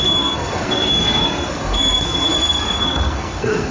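Gym interval timer beeping a start countdown: three high beeps about a second apart, the last one held for well over a second. A few soft footfalls follow near the end.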